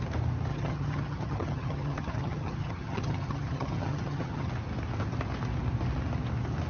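Steady rain falling on a wet wooden deck, with scattered individual drips ticking and one sharper drop about one and a half seconds in, over a steady low rumble.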